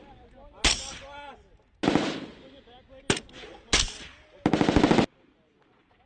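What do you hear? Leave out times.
Machine-gun fire.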